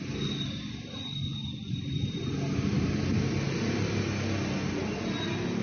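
An engine running steadily, a low hum that swells slightly later on.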